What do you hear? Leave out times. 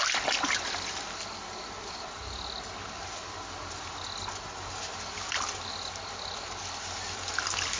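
Water trickling and splashing in short spells.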